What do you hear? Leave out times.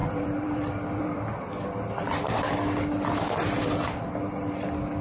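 Metal spoon scooping cornflour out of a cardboard box and tipping it into a ceramic bowl: dry scraping and rustling with light clicks, in two bouts.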